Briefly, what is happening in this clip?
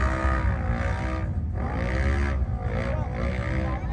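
Off-road vehicle engines revving, their pitch rising and falling again and again over a steady low rumble.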